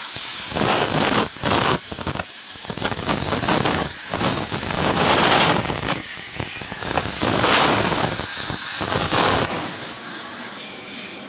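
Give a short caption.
Cutting torch on a CNC plasma and flame cutting table hissing steadily as it cuts steel plate. A thin high whine comes first.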